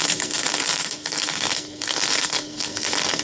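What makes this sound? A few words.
MIG welder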